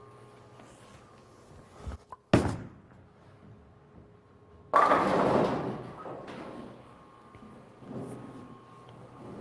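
Ebonite GB4 Hybrid bowling ball set down on the lane with a sharp thud about two and a half seconds in, then, a couple of seconds later, a sudden loud crash of the ball hitting the pins that dies away over about a second.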